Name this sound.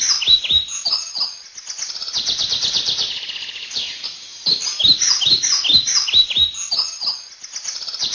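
bird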